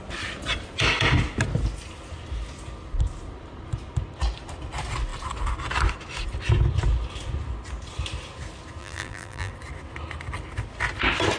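Kitchen knife slicing a red bell pepper on a wooden cutting board: intermittent cuts and light knocks of the blade on the board, with louder clusters about half a second in and again near the end.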